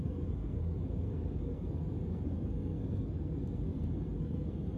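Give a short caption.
Steady low roar inside the cabin of an Airbus A320neo climbing after takeoff. It is engine and airflow noise, heard from a window seat over the wing.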